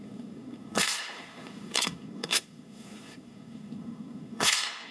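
Henry lever-action .22 rifle firing CCI .22 Short rounds (29-grain, 710 ft/s): two very quiet, sharp shots about three and a half seconds apart, each trailing off over about a second. Between them the lever is worked open and shut in two metallic clacks.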